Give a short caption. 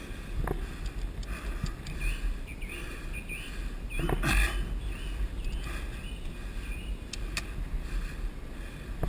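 Mountain bike ridden over a dirt forest trail: wind buffeting the microphone with a steady low rumble, and the bike rattling and knocking over the ground.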